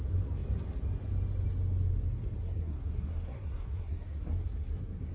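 Steady low rumble of a double-decker bus's engine and running gear, heard from inside the cabin as the bus drives along.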